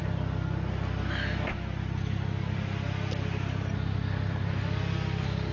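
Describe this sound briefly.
A car engine idling close by, a steady low rumble.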